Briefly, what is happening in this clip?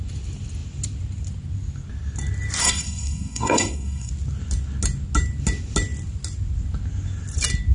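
Copper penannular cloak pin clinking as it is worked through a wool blanket and fastened, the pin knocking and sliding against the ring.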